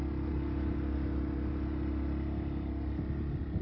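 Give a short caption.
ATV (four-wheeler) engine running steadily while riding, heard from on board the machine.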